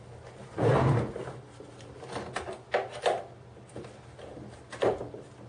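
A hard plastic tool case handled on a wooden tabletop. A scraping shuffle about a second in as the case is moved and turned, then several sharp clicks and knocks as its metal latches are worked.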